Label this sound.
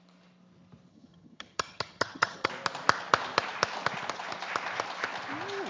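applause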